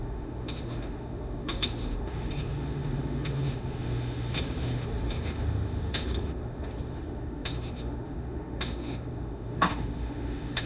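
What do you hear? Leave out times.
Two metal spoons clicking and scraping against each other as salsa is scooped and pushed off onto tortilla chip cups.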